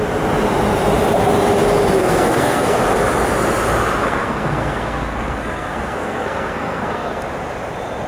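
A vehicle passing by on the street: a rush of noise swells to a peak about one to two seconds in and slowly fades, and a steady tone in it drops in pitch as it goes past.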